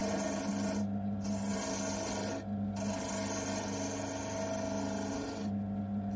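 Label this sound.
wood lathe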